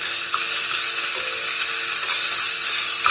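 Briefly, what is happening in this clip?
Beef stir-frying in sesame oil in a pot: a steady sizzle, with the wooden spatula clicking and scraping against the pot as it stirs.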